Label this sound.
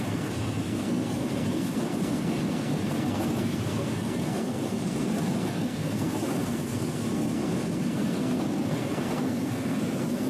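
train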